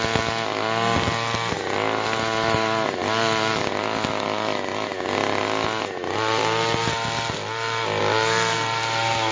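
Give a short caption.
Backpack brush cutter's two-stroke engine, a Koshi 63cc converted from a go-ped motor, running under load as it cuts thick grass. Its pitch rises and falls over and over as the throttle is worked.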